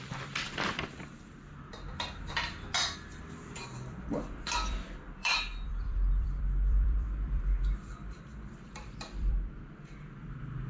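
Scattered clicks, clinks and knocks of the pieces of a flat-pack microwave shelf being handled and fitted together during assembly, with a low rumble from about halfway.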